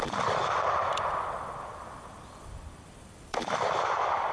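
Two shots from a Ruger Blackhawk single-action revolver in .357 Magnum, about three seconds apart. Each is a sharp crack followed by a long echo that fades over a second or two.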